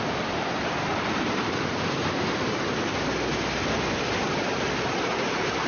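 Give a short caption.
Water rushing and churning through the gates of a concrete weir into the pool below, a steady rush with no let-up.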